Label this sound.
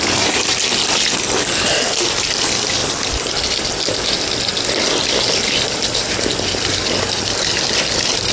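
running water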